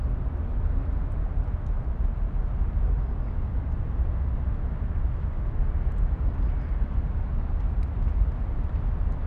path of seasons, vineyard, piramida, maribor - ice chips
small parts of ice, crows, traffic hum
Slovenia, 5 February 2014